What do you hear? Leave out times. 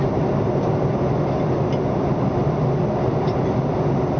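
Jet airliner cabin noise in flight: the steady, even drone of the engines and the air rushing past the fuselage, heard from inside the cabin.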